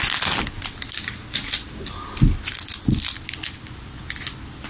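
A trading-card pack's wrapper crinkling and tearing open for about half a second, then scattered soft crinkles and clicks with two dull taps as the cards are handled.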